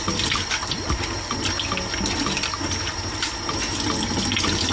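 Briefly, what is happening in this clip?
Kitchen tap running into a stainless steel sink, with scattered small clicks and scrapes of a paring knife and banana peel being worked under the water.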